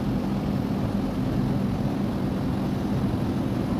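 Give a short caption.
Steady machinery drone of a power plant boiler area.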